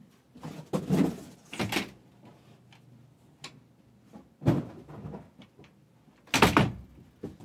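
A series of knocks and thumps: four louder ones about a half, one and a half, four and a half and six and a half seconds in, with smaller taps between them.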